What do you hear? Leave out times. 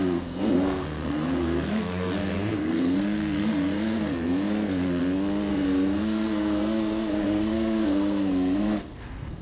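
Motocross bike engine revving hard, its pitch rising and falling with the throttle through the corners and straights.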